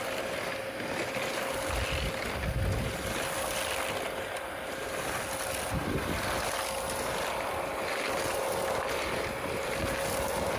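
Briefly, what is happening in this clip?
Dyson DC33 upright vacuum cleaner, with its Panasonic motor, running with a steady high whine, starting with a loud burst.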